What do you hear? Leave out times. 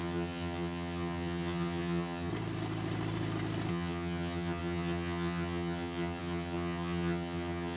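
John Deere pulling tractor's diesel engine running at idle through its open vertical exhaust stack.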